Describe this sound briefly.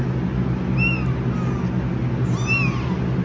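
Three-week-old kittens mewing: a scatter of short, high, arching mews, about eight, some from different kittens at different pitches. A fan hums steadily underneath.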